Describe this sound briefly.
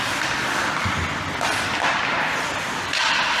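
Ice hockey play on an indoor rink: skates scraping the ice over the hum of the rink.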